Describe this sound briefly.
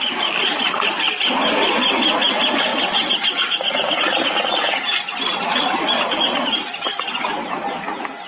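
Insects chirring: a steady high buzz.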